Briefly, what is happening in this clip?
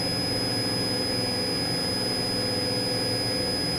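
Cessna 172's engine and propeller droning steadily at full power through takeoff and the climb-out, with a steady high-pitched whine over it.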